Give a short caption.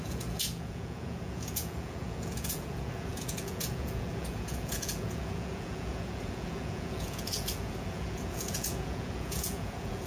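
Small knife slicing pieces off a raw beetroot held in the hand, with scattered short clicks as the cuts go through and slices drop onto a ceramic plate. A steady low hum runs underneath.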